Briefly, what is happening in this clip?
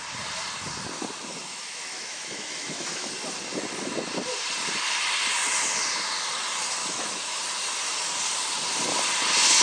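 BR Standard Class 2 2-6-0 steam locomotive No. 78019 approaching with a goods train: steam hiss and exhaust beats that grow steadily louder as it nears.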